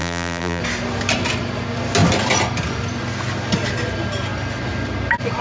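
Metal ladle clinking against a steel serving bowl and stainless steam-table pans as soup is served: a few sharp clinks, the loudest near the end, over a steady low hum.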